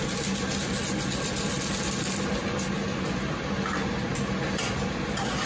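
Food sizzling steadily in a hot frying pan on an electric stove, with a few light clicks of a utensil against the pan in the second half.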